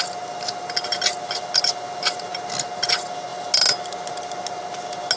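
Slotted metal spatula scraping and clanking against a cast iron skillet while stirring chopped vegetables, with a loud clank a little before four seconds in and another about five seconds in, over a faint steady tone.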